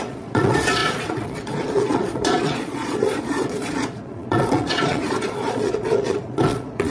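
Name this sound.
stirring spoon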